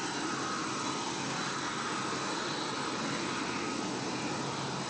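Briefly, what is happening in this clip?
Chinook twin-rotor helicopters running nearby: a steady, dense engine and rotor noise with a high whine and slow pitch glides.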